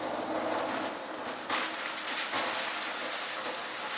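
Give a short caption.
Belt-driven wood sawdust machine running under load, grinding wood into sawdust: a loud, dense rattling din over a steady machine hum.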